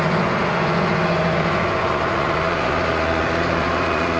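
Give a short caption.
Farm tractor engine running steadily while working the front-end loader, its pitch shifting a little as it moves and lifts.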